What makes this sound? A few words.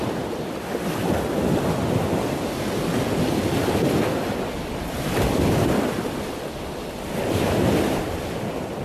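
sea waves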